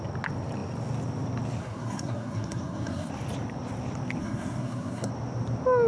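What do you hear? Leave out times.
Trayer Wilderness Multi-Flame Tool fire piston being struck and drawn to light chaga tinder.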